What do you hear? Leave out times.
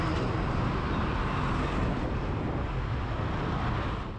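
Riding noise on a Yamaha R15 V3 motorcycle: wind rushing over the rider's microphone.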